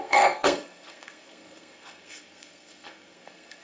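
A few sharp kitchen knocks, about three in quick succession within the first second, then near-quiet room tone with a few faint ticks. No blender is heard running.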